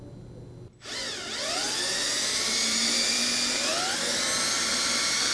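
Cordless drill boring a hole into a 3/4-inch wood dishwasher door panel: the motor spins up about half a second in, its pitch rising, then runs steadily under load and stops at the end.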